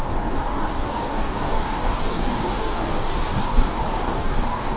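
Airbus Beluga XL's two Rolls-Royce Trent 700 turbofans heard from cruise altitude as a steady, distant jet rumble.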